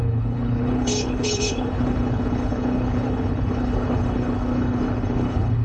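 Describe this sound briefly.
A motor vehicle's engine running steadily, its pitch drifting up and down.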